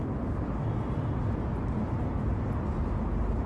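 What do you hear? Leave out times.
Steady noise of distant road traffic in a city.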